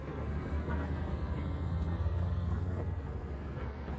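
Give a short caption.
Bulldozer at work: its diesel engine running hard under load while the steel crawler tracks clatter.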